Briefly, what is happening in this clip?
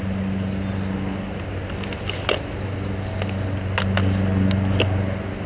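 A steady low hum, with four short sharp clicks.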